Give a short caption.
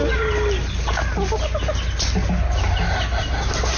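Chickens clucking.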